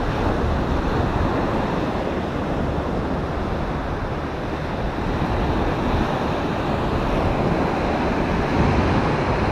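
Surf breaking and washing up a sandy beach in a steady wash, with wind rumbling on the microphone.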